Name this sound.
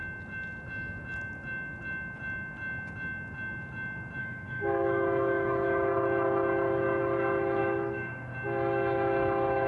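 train horn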